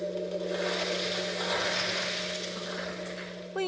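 A steady low drone under a rushing, hiss-like noise that swells in over the first second and fades away near the end.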